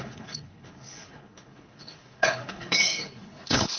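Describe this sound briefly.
Metal motorcycle engine parts clinking and knocking together as they are handled and set down.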